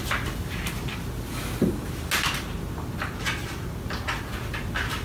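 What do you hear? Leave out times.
Knife slicing carrots on a plastic cutting board: faint, irregular knocks of the blade striking the board.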